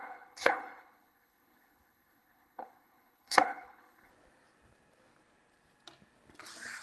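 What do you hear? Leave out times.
Chef's knife slicing a red onion on a wooden cutting board: sharp knocks of the blade hitting the board, three in quick succession.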